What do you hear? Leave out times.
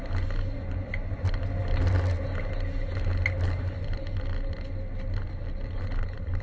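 Ford Sierra Cosworth 4x4 rally car at speed, heard from inside the cabin: its turbocharged four-cylinder engine runs hard over a heavy road rumble.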